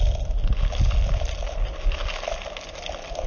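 Airsoft BBs rattling and pouring as a speed loader is emptied into a light machine gun's plastic box magazine, a dense irregular patter of small ticks, with low bumps from gloved hands handling the gear.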